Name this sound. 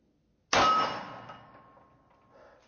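pistol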